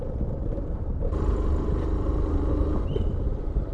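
Motorcycle engine running at low speed, heard from on the bike with rumble and wind on the microphone. The sound changes about a second in, and a short high squeak comes about three seconds in.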